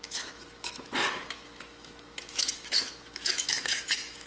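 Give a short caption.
Kitchen knife scraping and clicking against a geoduck's shell as the shell is cut and pried away from the body on a cutting board, in irregular clicks and short scrapes.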